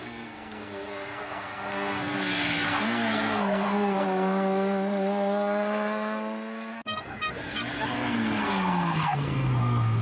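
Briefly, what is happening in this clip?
Peugeot 106 rally car's engine revving hard, its pitch climbing and falling as the car accelerates and slows.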